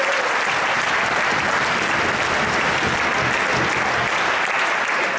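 Crowd of spectators in a sports hall applauding the end of a table tennis rally, with a drawn-out cheer at the start; the applause dies down near the end.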